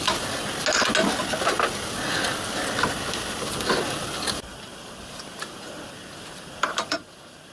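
Metal lathe being handled with its motor off: a few sharp metallic clicks and clunks, a quick cluster of the loudest about a second in, a few single ones after, and two more near the end.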